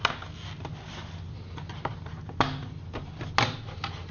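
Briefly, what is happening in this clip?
Bottom case of a Samsung Chromebook XE525QBB being pried off with a spudger worked along the seam: a string of sharp, irregular clicks as the case's retaining clips snap free, with light scraping between them.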